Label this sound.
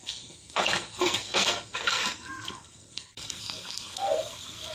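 water splash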